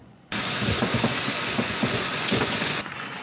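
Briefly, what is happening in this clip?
Tteokbokki in red sauce simmering and sizzling in a pan on a gas stove, stirred with a wooden spoon.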